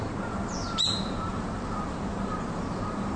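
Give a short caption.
A bird calling over and over.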